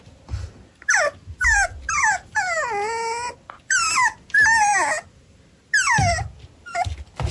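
Two-month-old toy poodle puppy whining: a string of short, high-pitched cries that slide downward in pitch, with one longer, wavering whine about two and a half seconds in.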